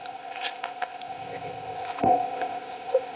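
Hands handling butterfly-wing cutouts on a paper journal page: faint scattered clicks and rustles, with one sharper tap about two seconds in.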